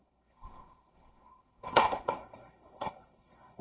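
A plate of cooked meat set down on a wooden table: a few separate knocks and rustles, the loudest about two seconds in, with handling noise at the table near the end.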